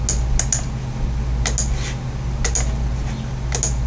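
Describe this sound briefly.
Scattered, irregular clicks of a computer keyboard and mouse, about a dozen, over a steady low hum.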